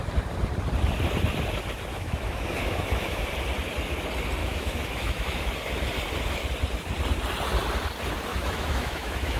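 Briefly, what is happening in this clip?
Sea waves washing against a rocky shore, swelling and easing irregularly, over a steady low rumble of wind on the microphone.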